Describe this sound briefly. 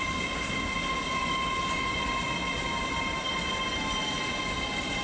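LNER Class 800 Azuma train running at the platform.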